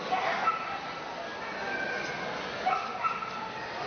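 A dog barking and yelping in two short bouts, about half a second in and again near three seconds, over the steady chatter of a crowd in a large hall.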